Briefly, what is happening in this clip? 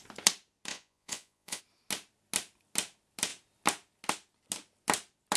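A baby's cry trails off.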